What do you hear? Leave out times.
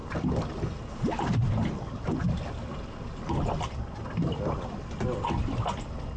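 Water slapping and lapping against the hull of a small fishing boat at sea, with irregular low thumps and short knocks.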